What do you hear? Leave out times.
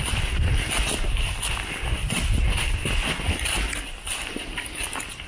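A hiker's footsteps on a leafy forest trail, with clothing and pack rustle and wind rumbling on the microphone.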